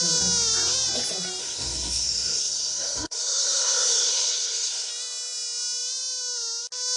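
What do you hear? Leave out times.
Mosquito buzzing.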